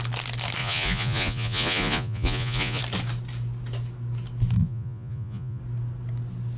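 Foil trading-card pack wrapper being torn open and crinkled, dense crackling for about the first three seconds, then dying down to a few faint ticks and rustles as the cards are handled.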